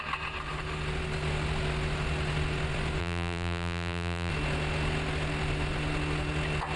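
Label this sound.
engine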